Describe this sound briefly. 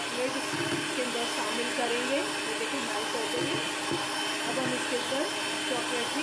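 Electric hand mixer running steadily, its beaters whipping a foamy batter in a plastic bowl.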